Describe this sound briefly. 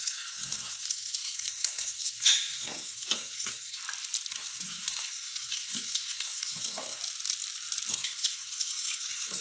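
Egg-coated potato tikkis shallow-frying in about half a cup of oil in a non-stick pan: a steady sizzle full of fine crackling.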